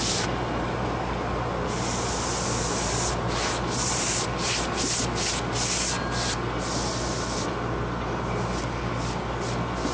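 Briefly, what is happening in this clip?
Foam brush swishing back and forth over a cedar board, stroke after stroke, as it spreads a wet finish along the grain.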